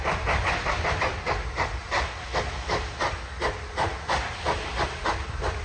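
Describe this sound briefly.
Bulleid three-cylinder light Pacific steam locomotive 21C127 pulling a train away: a rapid, even chuff of exhaust beats over a steady hiss of steam, the beats coming quicker and growing louder as the engine draws near.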